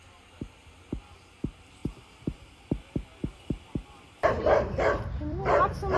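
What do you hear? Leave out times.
About ten soft thumps that come closer and closer together.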